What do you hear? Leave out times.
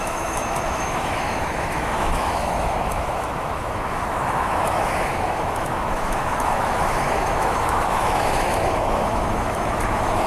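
Wind rushing over the camera microphone, with tyre and drivetrain noise, while riding an electric bike.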